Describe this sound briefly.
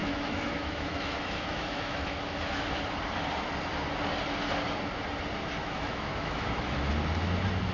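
Container freight train wagons rolling past at speed: steady running noise of steel wheels on the rails with some clatter.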